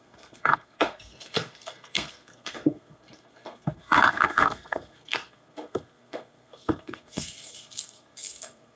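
Kittens playing: scattered light knocks and clicks, with a louder quick clatter about three and a half seconds in and a short scratchy rustle near the end.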